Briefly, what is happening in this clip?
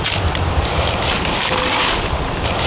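Irregular rustling and crunching with scattered sharp clicks: handling noise as damp paper and cardboard in a compost bin are moved about.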